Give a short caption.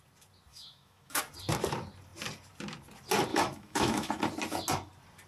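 Handling noise from a single-burner camping gas stove and its plastic carrying case.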